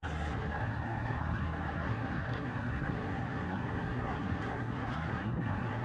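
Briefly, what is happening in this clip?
A motor vehicle's engine running steadily, broken into three stretches by two abrupt cuts.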